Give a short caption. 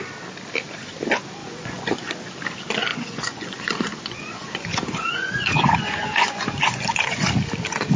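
A Greater Swiss Mountain Dog chewing raw fish: irregular wet biting and smacking clicks.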